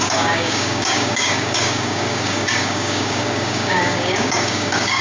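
A metal turner stirring frying onions in a stainless steel pan, scraping and clinking against the pan about seven times at an irregular pace, over a low frying sizzle.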